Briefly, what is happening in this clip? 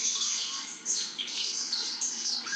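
Many caged saffron finches (canário-da-terra) chirping and calling at once, a dense, unbroken stream of rapid high calls, over a steady low hum.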